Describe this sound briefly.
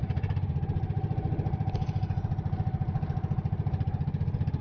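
Engine of a motorized outrigger boat running steadily at cruising speed, a fast even chugging with the boat under way.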